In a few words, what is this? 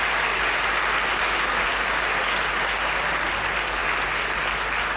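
audience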